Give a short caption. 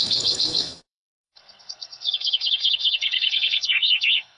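Recorded birdsong: a songbird's rapid chirping trills, coming in several stretches that start and stop abruptly.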